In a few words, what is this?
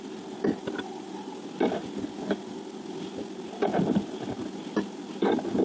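spoon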